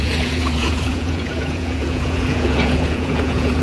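A steady low motor drone with one constant hum, over a faint noisy hiss.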